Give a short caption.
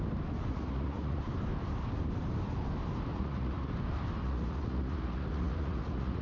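Car driving: a steady rumble of engine and road noise, heaviest in the low end.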